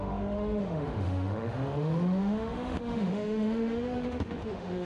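Car engine driven hard, its pitch dropping and climbing several times as the revs rise and fall. There is a brief sharp click about four and a half seconds in.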